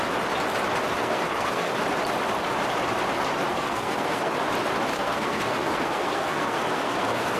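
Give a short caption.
Steady heavy rain, an even hiss of falling water throughout.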